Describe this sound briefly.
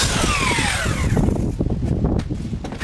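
Corded handheld electric power tool running on wooden deck boards with a steady whine.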